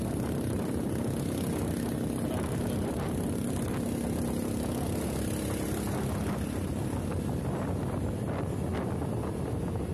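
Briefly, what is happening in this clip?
A motorcycle running at road speed: steady wind noise on the microphone, with the engine's drone underneath.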